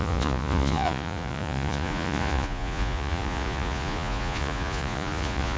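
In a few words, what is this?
traffic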